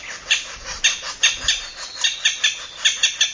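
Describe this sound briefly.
Japanese green woodpecker nestlings begging from inside the nest hole.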